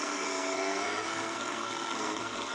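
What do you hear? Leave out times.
Mini benchtop wood lathe motor running.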